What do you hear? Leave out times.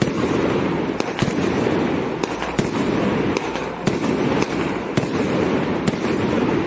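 Multi-shot aerial firework cake firing.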